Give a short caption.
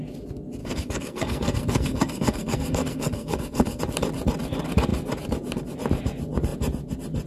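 Scratch-off coating on a paper sheet being scraped away with a small metal disc.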